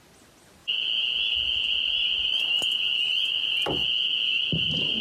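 Steady, high-pitched animal trilling that starts abruptly about a second in and runs on unbroken, with two dull knocks near the end.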